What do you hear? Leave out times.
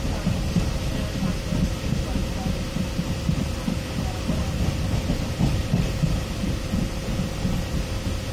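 Passenger train running at speed, heard from inside the coach by an open window: a steady rumble and rattle of the wheels on the track, with a faint constant hum.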